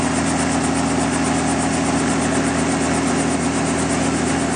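Robinson R44 Astro helicopter's freshly overhauled Lycoming six-cylinder piston engine running steadily at low rpm on a ground run, the main rotor turning slowly.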